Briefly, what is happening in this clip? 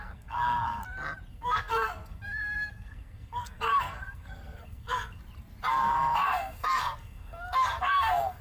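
Domestic geese honking.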